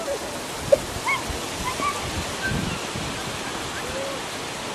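A rooster attacking a small child on grass: two sharp thuds about a second apart near the start, and a few short, high cries scattered through, over a steady hiss of wind on the microphone.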